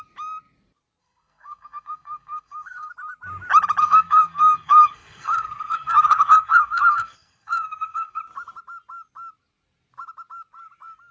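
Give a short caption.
Zebra dove (perkutut) cooing: phrases of rapid, short staccato notes, repeated again and again with brief pauses between phrases.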